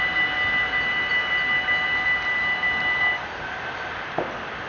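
Dutch AHOB level-crossing bells ringing steadily while the half-barriers rise after the train has passed, stopping abruptly about three and a half seconds in as the booms come fully up. A brief squeak follows near the end.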